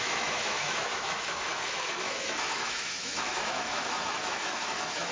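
Water spraying and spreading across an office floor, a loud steady hiss.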